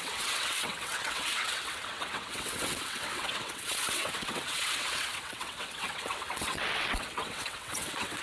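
Water splashing and slapping against the hull of a small sailing dinghy moving through light chop, with a louder splash about seven seconds in.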